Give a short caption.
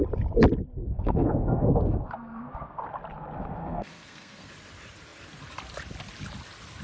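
Water churning and splashing as a Pembroke Welsh Corgi doggy-paddles, muffled, with the camera at and under the surface, broken by many short splashes.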